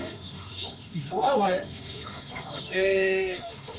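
Two short animal calls: a rising-and-falling call about one and a half seconds in, and a louder, steadier held call about three seconds in.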